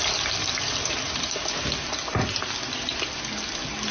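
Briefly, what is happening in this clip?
Hot oil sizzling on freshly deep-fried eggplant pieces as they drain in a wire-mesh strainer, the hiss slowly dying down.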